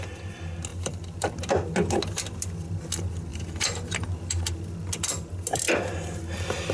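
Irregular light metallic clicks and clinks of a ratchet, short extension and 3/4-inch deep-well socket being worked onto an engine coolant temperature sensor.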